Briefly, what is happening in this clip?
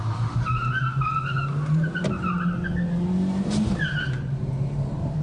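Car engine accelerating hard, its pitch climbing and dropping through the gears.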